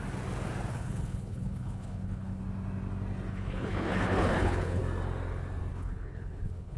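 A motor vehicle's engine running, growing louder to a peak about halfway through and then fading, as when it passes by.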